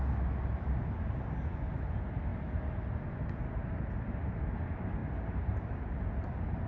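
Steady low rumble of traffic on the elevated highway overhead, with a few faint, sharp clicks.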